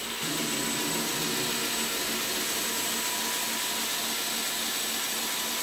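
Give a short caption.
Belt grinder running with a black linen micarta knife handle held against its belt: a steady rushing hiss with a faint high whine.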